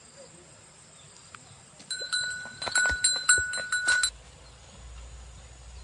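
A small metal bell jangling rapidly, with several quick strikes of the same ringing pitch over about two seconds, starting about one and a half seconds in and stopping abruptly.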